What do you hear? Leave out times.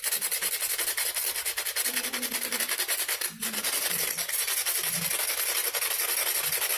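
Sandpaper rubbed rapidly back and forth by hand over the rusted steel housing of a bike horn, scouring off the rust: a steady rasping scrape in long stretches, broken by several short pauses.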